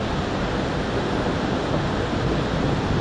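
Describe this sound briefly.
Thunderstorm wind and rain as a steady rushing noise, with wind catching the microphone.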